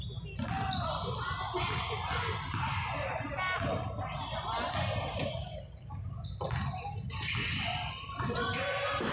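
A basketball bouncing on a hardwood gym floor, a string of sharp knocks, with indistinct voices of players and spectators around it in a large gym.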